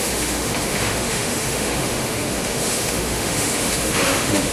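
Pork sizzling on a grill, a steady even crackle and hiss.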